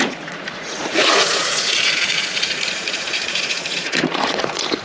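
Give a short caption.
Handling sounds of casting and retrieving a lure on a spinning rod and reel: a few scuffs and knocks.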